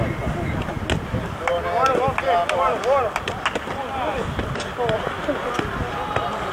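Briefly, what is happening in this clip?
Several voices shouting short calls across a rugby pitch during play, mostly distant and overlapping, with scattered sharp clicks between them.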